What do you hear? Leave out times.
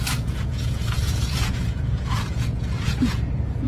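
Rustling and light clicks of artificial flower stems and foliage being handled and pushed into a floral arrangement.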